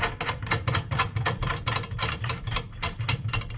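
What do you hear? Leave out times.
Steel drum tension rod being turned by hand through the hoop into a floor tom's tension casing.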